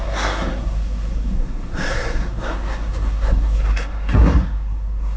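Shaky, frightened breathing and gasps from people hiding in a small room, over a low steady hum. About four seconds in comes a single heavy thump.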